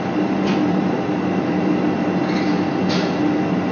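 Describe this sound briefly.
Steady mechanical hum of a fan or ventilation unit with a few fixed pitches.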